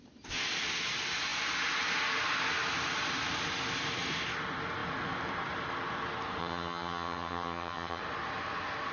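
Loud rush of air from a plastic vacuum forming machine, starting suddenly about half a second in and running steadily, with a machine hum beneath it. Its hiss loses its highest part a little before the middle.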